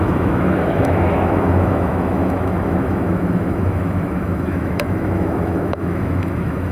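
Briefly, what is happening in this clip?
Cessna 208 Caravan's Pratt & Whitney PT6A turboprop engine running as the plane climbs away after takeoff: a steady low hum that slowly fades as it recedes.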